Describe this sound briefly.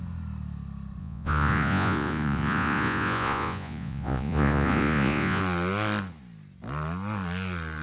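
Dirt bike engine ridden hard, its pitch climbing and dropping again and again with throttle and gear changes.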